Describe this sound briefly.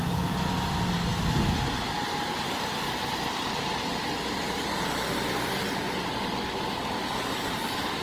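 Tractor diesel engine running steadily under load while pulling a rotary tiller through wet paddy mud.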